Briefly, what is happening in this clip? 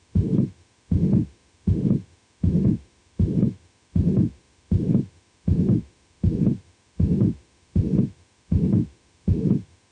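Auscultated heart sounds from a patient with mitral regurgitation.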